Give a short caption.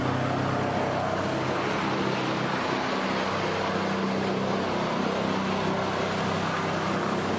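Wood-chipping plant machinery running steadily, a motor drone with a continuous hiss, as wood chips pour off a belt conveyor onto a pile.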